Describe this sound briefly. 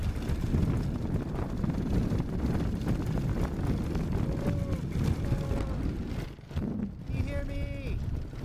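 Paramotor's Solo two-stroke engine running steadily in flight, a constant low drone.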